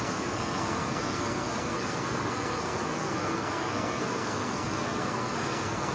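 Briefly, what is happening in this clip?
Cloth duster rubbing across a whiteboard, wiping it clean: a steady rubbing noise that goes on without a break.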